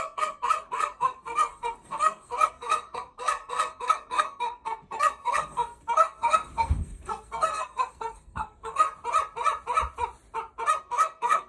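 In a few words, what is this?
chicken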